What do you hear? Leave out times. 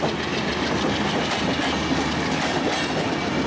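Passenger coaches of a Bangladesh Railway intercity express rolling past close by, a steady rumble and hiss with the wheels clattering over rail joints.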